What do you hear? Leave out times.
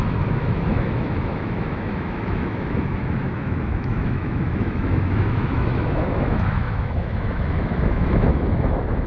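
Wind buffeting an action camera's microphone on a selfie stick in flight under a tandem paraglider.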